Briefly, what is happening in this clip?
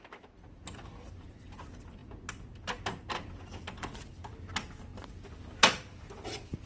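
Scattered clicks, taps and rattles of plastic and metal parts as tray 1 of an HP LaserJet M725 printer is taken apart by hand with a screwdriver.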